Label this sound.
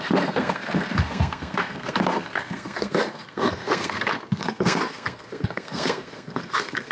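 handling noise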